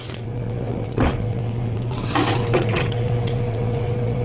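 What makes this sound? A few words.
handling noise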